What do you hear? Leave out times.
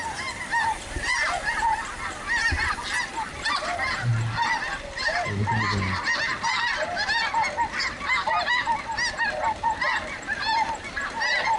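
A huge flock of snow geese calling overhead: a constant din of many overlapping high honks and yelps.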